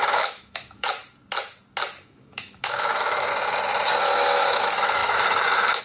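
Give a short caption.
Revue Cine S/8 Super 8 camera running.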